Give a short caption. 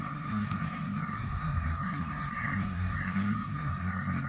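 Turbocharged Polaris Dragon snowmobile's two-stroke engine running under way, its pitch rising and falling with the throttle.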